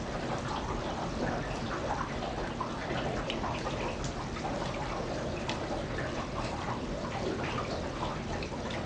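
Rain falling steadily into a shallow layer of standing water, with many separate drops splashing.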